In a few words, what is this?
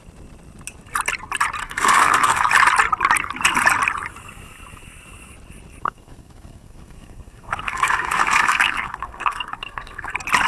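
scuba bubbles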